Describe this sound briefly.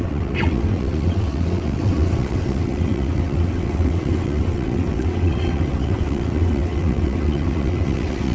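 Combine harvester running, heard from inside its cab.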